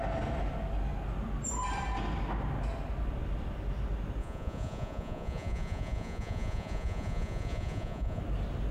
silent space within the empty congress centre space at tv tower, alexanderplatz berlin. sound of an elevator and hum of air conditioner, voices from outside.
Berlin, Germany, 21 May 2011, 21:10